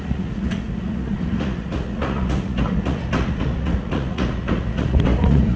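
A steady low rumble under a run of irregular sharp clicks and clinks, which become more frequent from about one and a half seconds in.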